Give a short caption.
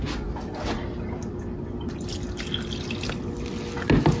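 Kitchen work sounds.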